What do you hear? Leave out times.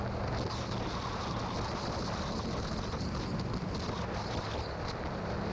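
Motorcycle riding at road speed: steady wind rush over the camera microphone with the engine's even hum underneath.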